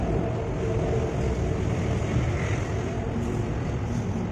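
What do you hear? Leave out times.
Steady road traffic noise.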